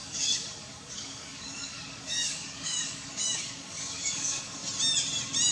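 A run of short, high-pitched rising-and-falling animal squeals, about two a second, over a steady low hum.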